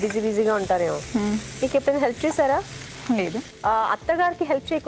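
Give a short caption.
Diced vegetables sizzling in oil in a frying pan as they are stirred with a wooden spatula. Women's voices talk and laugh loudly over the frying for most of the time.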